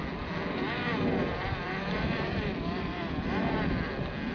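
Hobbywing Quickrun Fusion Pro brushless motor of an RC rock crawler whining, its pitch rising and falling several times as the throttle is worked.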